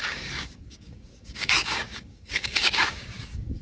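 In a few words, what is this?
hand digging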